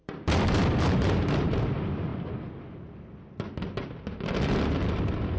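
Explosive demolition of high-rise apartment towers: a rapid string of blasting charges cracks about half a second in, then a heavy rumble. A second string of cracks comes about three and a half seconds in, and the rumble runs on under it.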